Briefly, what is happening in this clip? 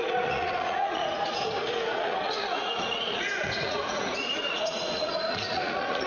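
Basketball game sound in a large gym hall: the ball bouncing on the hardwood court amid continuous voices from players and spectators.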